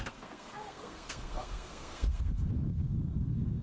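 Passenger stepping off a city bus at a stop: a knock at the start and a few short voices, then a loud low rumble for nearly two seconds from about halfway in.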